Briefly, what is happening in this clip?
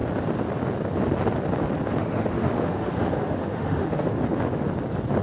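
Wind rushing over the microphone of a phone carried on a moving motorcycle, with the low hum of the engine running steadily underneath.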